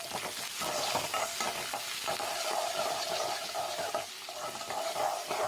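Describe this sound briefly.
Hot oil in a metal kadai with scattered crackles.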